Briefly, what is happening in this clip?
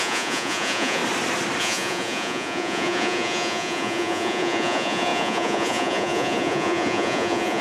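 Double-stack intermodal freight cars rolling past.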